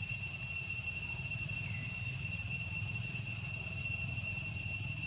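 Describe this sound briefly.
A steady high-pitched whine over a steady low rumble, both unchanging.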